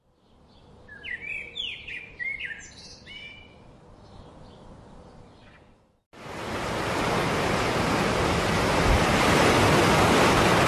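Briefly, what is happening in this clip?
Ocean surf washing onto a sandy beach.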